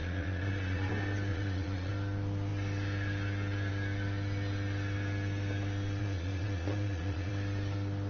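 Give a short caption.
A steady low electrical hum.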